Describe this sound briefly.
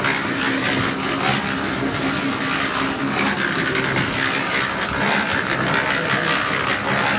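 Concrete mixer running, its drum churning a wet arbolit mix of sawdust, sand and cement. It makes a steady noise with a low hum beneath.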